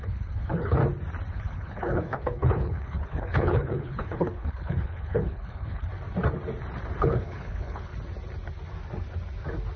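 Heavy diesel construction machinery running with a steady low rumble, with irregular clanks and knocks through it, typical of a loader or dump truck handling stone.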